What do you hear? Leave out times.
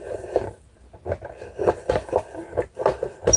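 Irregular clicks, taps and scratchy rustling from hands handling the wires and black plastic dimmer module of an opened touch-lamp base.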